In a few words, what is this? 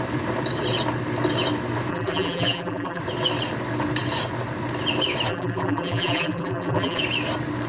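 file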